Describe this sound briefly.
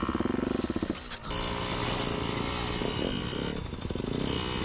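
Dirt bike engine running at low trail speed, its pitch rising and falling slightly with small throttle changes.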